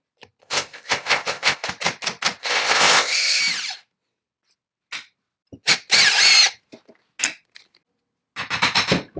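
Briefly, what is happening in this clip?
Bursts of metal clinks, knocks and rattles from hand tools and the rusty parts of a 1940s Irvington swing saw's arbor assembly being taken apart on a wooden bench, with short silences between.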